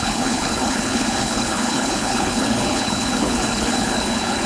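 Royal Scot class steam locomotive standing in a cloud of its own steam, letting it off in a steady hiss with no exhaust beat.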